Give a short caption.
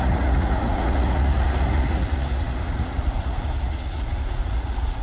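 Bangladesh Railway passenger train rumbling away along the track, slowly fading as it recedes.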